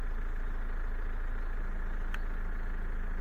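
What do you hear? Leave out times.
Car engine and road noise from a slowly driving car: a steady low rumble with a few faint ticks.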